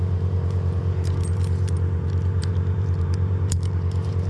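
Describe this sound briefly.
An engine running steadily at one constant speed throughout.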